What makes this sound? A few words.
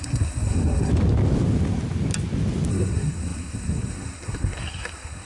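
wind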